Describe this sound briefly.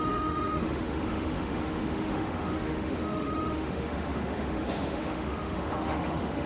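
Steady heavy truck engine noise with a high beep sounding on and off like a reversing alarm.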